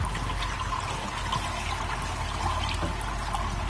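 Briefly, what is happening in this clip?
Water from a hose splashing over the slatted aluminium bed of a CNC mill and trickling down into the basin below, over a steady low hum.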